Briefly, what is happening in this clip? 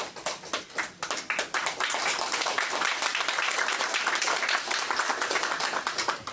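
A small group of people clapping their hands.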